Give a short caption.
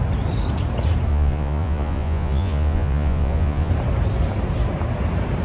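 Steady low outdoor rumble.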